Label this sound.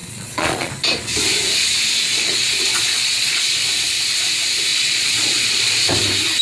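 water tap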